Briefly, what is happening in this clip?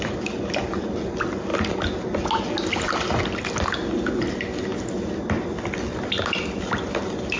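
Metal spoon stirring a thick mix of canned cream soups and water in a plastic bowl: irregular wet squelches and light clicks of the spoon against the bowl.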